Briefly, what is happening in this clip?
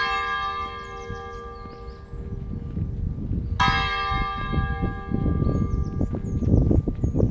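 Church bell hung in a freestanding wooden bell frame, tolling slowly.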